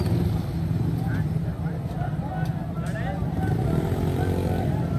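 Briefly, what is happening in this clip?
Busy street traffic: small motorcycle and motor-rickshaw engines running close by in a continuous low rumble, with voices of people around.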